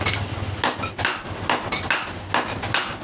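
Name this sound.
hammer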